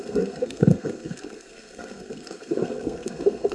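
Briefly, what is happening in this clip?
Underwater sea ambience: a steady gurgling wash of water with scattered faint clicks.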